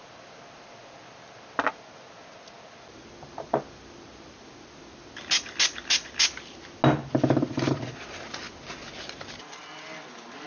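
A pump spray bottle squirted four quick times onto a paper towel, each a short hiss. A sharp knock follows, the loudest sound, then softer paper-towel rustling as the nail tips are wiped. Two small clicks come before the spraying.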